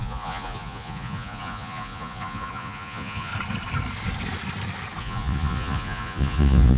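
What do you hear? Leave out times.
Water pouring from the spouts of a stone roadside fountain into its long trough.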